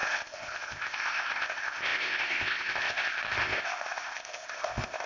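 Kebab sizzling on a grill: a steady crackling hiss, with a couple of dull knocks in the second half.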